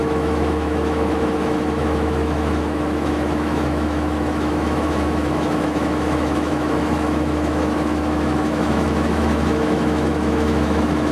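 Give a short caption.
Diesel machinery in a ship's engine room running steadily, a loud continuous drone.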